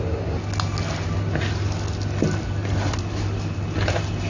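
Hands kneading and squeezing shaggy pizza dough in a plastic bowl: soft squishing with a few light clicks and one small knock, over a steady low hum.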